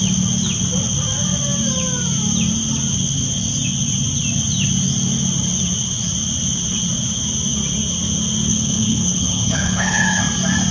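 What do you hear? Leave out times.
Outdoor ambience of steady high-pitched insect buzzing over a low hum.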